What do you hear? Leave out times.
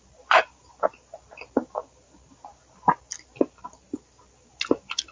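A person chewing barbecued pork baby back ribs: irregular short wet smacks and clicks of the mouth.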